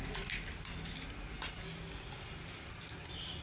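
A few light clicks and clinks as a wet papad is laid and pressed onto a steel plate, over a low steady hum.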